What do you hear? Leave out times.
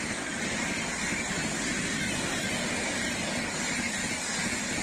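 Indian Railways express train of red LHB coaches passing close by at speed, with a loud, steady rush and clatter of wheels on the rails.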